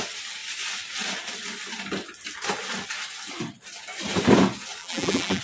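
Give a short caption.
A plastic bag rustling and crinkling as leftover food is tipped and scraped into it from plastic food boxes.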